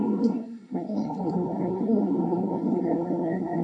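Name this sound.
hum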